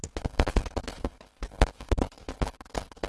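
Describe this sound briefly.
Computer keyboard typing.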